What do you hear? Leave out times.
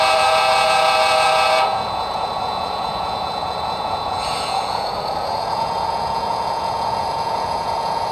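HO-scale model diesel locomotive's sound decoder.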